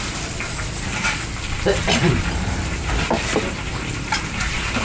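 Food frying in a large wok: a steady sizzle, with a few scrapes of the spatula stirring against the metal pan.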